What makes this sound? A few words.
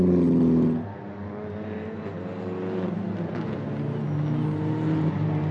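race car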